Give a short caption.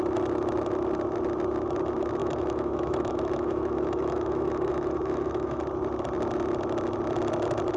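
Small motorcycle engine running at road speed.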